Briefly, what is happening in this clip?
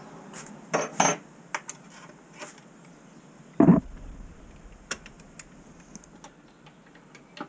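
Scattered metallic clinks, clicks and knocks of parts on a Kobalt benchtop router table being handled by hand as its fence and featherboard are set.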